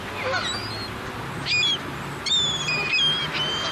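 A mixed flock of gulls and Canada geese calling: several short, high-pitched calls and honks in quick succession, over a low steady hum.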